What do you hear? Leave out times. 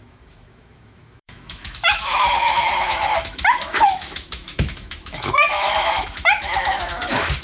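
A dog vocalising.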